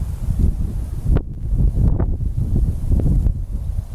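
Wind buffeting the microphone: a low, uneven rumble in gusts, with a few stronger gusts.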